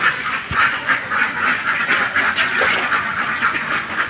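A flock of ducks quacking, a steady stream of many short, overlapping calls.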